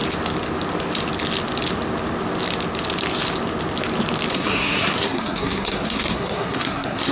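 Plastic Twinkie wrapper being crinkled and handled, an irregular run of small crackles and ticks.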